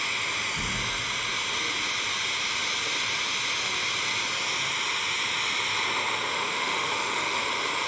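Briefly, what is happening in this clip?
Jeweller's gas soldering torch flame hissing steadily, heating the joint of the twisted ring blank until the solder flows.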